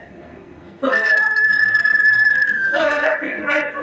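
Microphone feedback from a stage PA: a loud, perfectly steady high whistle that starts abruptly about a second in and holds for about two seconds.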